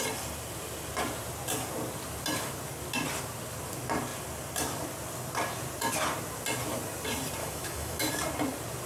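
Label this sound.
spatula stirring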